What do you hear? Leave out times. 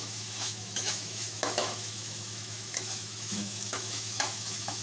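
Chopped onions sizzling in hot oil in a non-stick kadhai, with a steel spatula scraping and tapping the pan as they are stirred.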